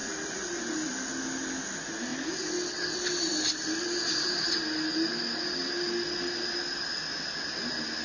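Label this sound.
dental suction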